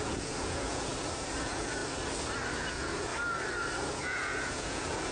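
Birds calling several times in the middle, short pitched calls over steady outdoor background noise.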